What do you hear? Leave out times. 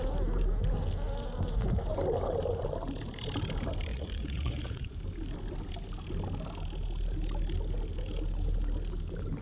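Muffled underwater rumble and water noise picked up through a GoPro's waterproof housing as the camera is dragged through the water.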